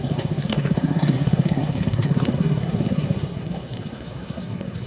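Small boat engine running, a faint, low, even putter that fades away about three and a half seconds in.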